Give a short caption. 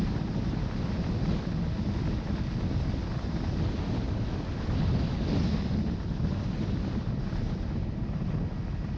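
Wind buffeting the microphone of a camera moving along a road: a steady, rough low rumble that flutters in strength.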